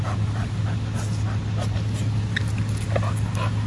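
A pit bull panting with its mouth open, with a couple of short whimpers partway through, over a steady low hum.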